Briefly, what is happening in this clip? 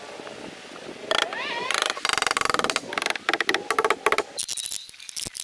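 Knocks and clatter of hammer blows and wooden boards being handled as a floor frame of freshly sawn 2x6 lumber is nailed together. The knocks come in quick, dense runs of clicking.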